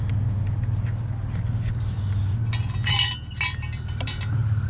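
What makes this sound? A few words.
metal pipes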